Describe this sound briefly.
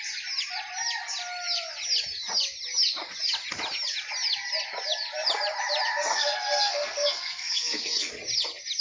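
Birds calling: dense, quick high chirping throughout.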